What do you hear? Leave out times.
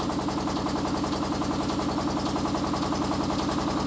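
Motor-driven maize mill running steadily with a hum and grinding noise as corn is fed in, growing gradually louder throughout.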